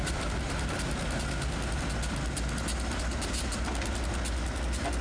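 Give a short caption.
Diesel freight locomotives rolling past close by: a steady, heavy low engine rumble with running noise and fine ticking from the wheels and track.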